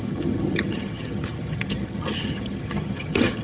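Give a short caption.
A spoon clicking and scraping in a ceramic bowl of chocolate cereal and milk, with crunchy chewing.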